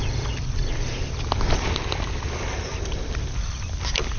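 Low rumble and rustling handling noise on a body-worn action camera while an angler moves and works his rod at the water's edge, with a single sharp click about four seconds in.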